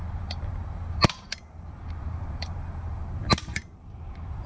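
Crosman Z77 CO2-powered BB gun firing two sharp pops about two seconds apart, with fainter ticks between them: the old gun is working again on a fresh CO2 cartridge.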